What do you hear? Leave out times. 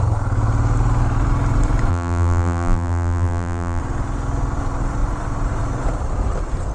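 Royal Enfield Himalayan's single-cylinder engine running as the motorcycle rides a rough dirt track, its note wavering up and down.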